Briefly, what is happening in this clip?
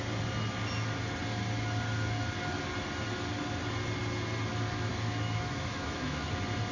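Brown & Sharpe coordinate measuring machine running a scanning probe around the bore of an aluminum ring: a steady low hum that swells and eases in stretches as the axes move, with faint steady whines above it.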